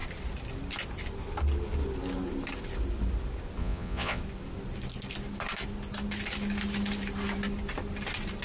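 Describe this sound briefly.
Tabletop handling sounds: scattered sharp clicks and taps as a ruler, pen, leather strips and reels of hook-and-loop tape are picked up and set down.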